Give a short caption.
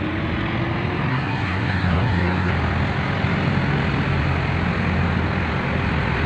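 Heavy diesel mining truck pulling two loaded side-tipping trailers, its engine and tyres rumbling steadily as it drives along.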